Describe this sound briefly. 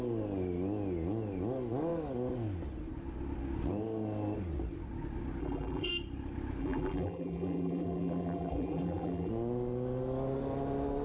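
Kawasaki Z900's inline-four engine running under way.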